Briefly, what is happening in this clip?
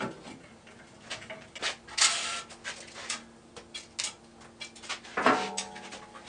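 Steel parts being handled and clamped on a steel table: scattered clanks and clicks, some with a short metallic ring.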